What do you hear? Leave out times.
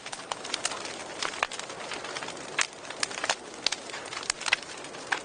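Wood logs burning in an open fire, crackling with many irregular sharp pops over a soft steady hiss of flame.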